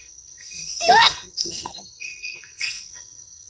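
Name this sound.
monkey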